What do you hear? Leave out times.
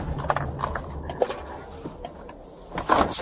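Body-worn camera handling noise inside a car: irregular clicks, knocks and rustling as the wearer moves.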